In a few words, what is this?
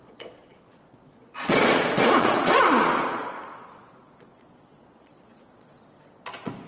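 impact wrench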